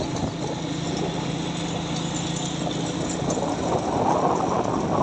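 Small motorcycle engines running as the riders move off along a street: a steady hum at first, then growing wind and road noise from a little past halfway.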